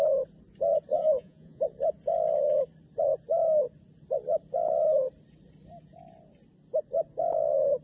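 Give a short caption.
Spotted dove cooing over and over: low coos in quick runs of a few notes, with short pauses between runs. It is a decoy dove calling to draw wild doves down to the ground.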